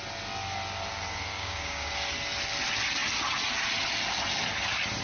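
A small 15-volt DC water pump (250 psi / 17 bar) running with a steady hum, feeding a pressure spray wand; from about three seconds in the hiss of the water jet grows louder.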